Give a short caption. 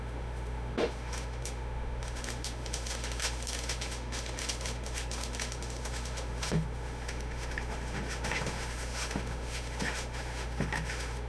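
Trading cards being handled: plastic sleeves crinkling.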